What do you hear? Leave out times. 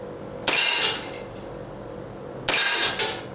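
Hellraiser M CO2 BB pistol, a Makarov replica with full blowback, firing semi-automatically.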